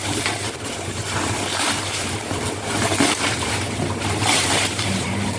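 Thick plastic packaging crinkling and rustling as hands pull and tear at it, over a low steady hum.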